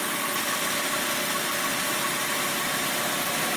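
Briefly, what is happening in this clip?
An engine running steadily as a low hum.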